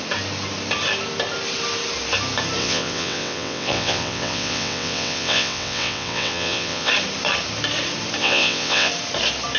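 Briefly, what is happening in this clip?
Metal spatula stir-frying vegetables in a hot wok: a steady oil sizzle with frequent, irregular scrapes and clinks of the spatula against the wok.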